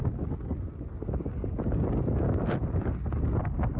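Wind buffeting the microphone: a loud, rough rumble with crackles and no clear engine note.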